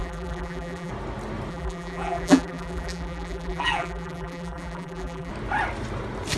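Maltese puppies giving three short, high-pitched yelps, one or two seconds apart, some sliding down in pitch and one sliding up. A sharp knock comes about two and a half seconds in.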